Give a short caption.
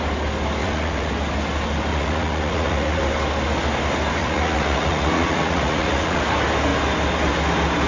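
Diesel engine of a KiHa 47 tourist railcar running with a steady low hum, growing slowly louder as the train rolls past.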